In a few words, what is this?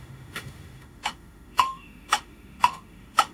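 knocking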